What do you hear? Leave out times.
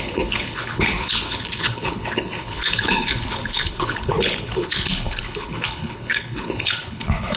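Several people eating at a table: chewing, biting and slurping tteokbokki and fried chicken from bowls.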